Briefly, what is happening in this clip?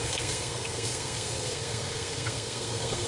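Sliced zucchini and onion sizzling in a hot nonstick frying pan as they are stir-fried, with a wooden spoon now and then tapping and scraping the pan.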